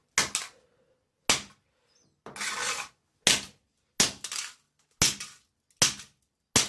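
Hammer blows on a 2.5-inch Hitachi hard drive lying on a tiled floor, about eight sharp metallic strikes roughly a second apart, with a longer rasping crunch about two and a half seconds in.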